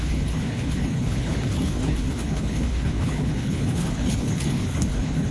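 Airliner cabin noise while taxiing before takeoff: a steady low rumble from the jet engines at low power and the airframe, with no change in level.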